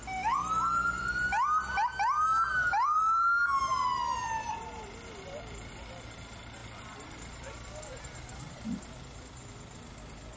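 Police SUV siren sounding a quick string of short rising whoops, about five in a row, then one longer falling wail that dies away about halfway through.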